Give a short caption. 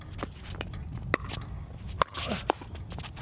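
Pickleball paddles popping against a plastic pickleball during a doubles rally: a series of sharp, irregularly spaced hits, with players' footsteps on the hard court.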